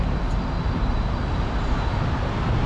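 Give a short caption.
Street traffic noise.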